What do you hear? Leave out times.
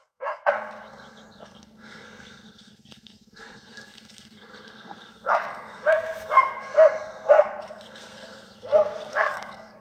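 Dogs barking at a bear cub treed in a larch, in short volleys of several barks with gaps between them.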